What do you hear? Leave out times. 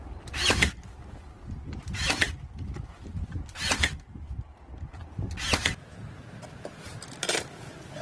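Ryobi cordless brad nailer firing brads into wooden battens on an MDF panel.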